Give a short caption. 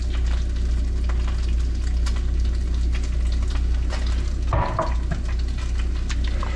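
Steady sizzle of food frying in butter in a pan, over a low hum.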